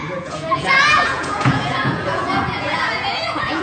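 A group of children talking and shouting over one another, with a loud high-pitched shout at the start and another about a second in.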